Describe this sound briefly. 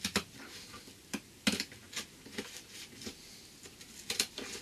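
Hand snips cutting sheet material in a run of short snips.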